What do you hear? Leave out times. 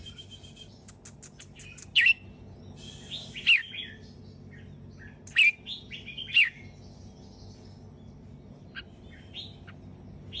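Red-whiskered bulbul singing.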